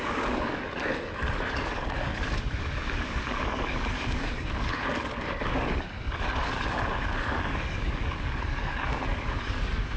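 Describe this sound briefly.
Mountain bike descending fast on a dirt trail covered in dry leaves: the tyres rolling, with frequent knocks and rattles from the bike, under heavy wind noise on the microphone.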